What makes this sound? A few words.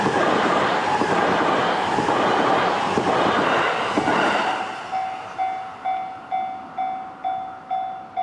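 train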